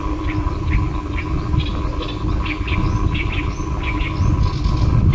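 Small birds chirping in short, quickly repeated notes over a low rumble, with a faint steady hum underneath.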